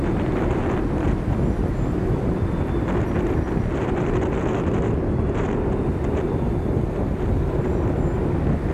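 Steady road and wind noise from a car driving at highway speed, heard from a camera mounted outside on the car's rear window: tyre rumble on concrete pavement with wind rushing over the microphone.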